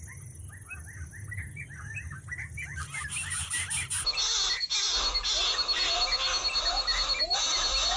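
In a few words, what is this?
nestling birds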